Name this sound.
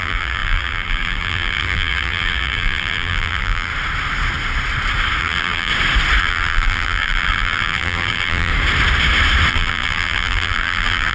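snowboard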